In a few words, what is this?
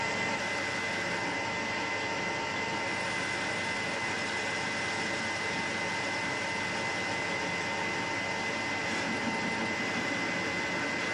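metal lathe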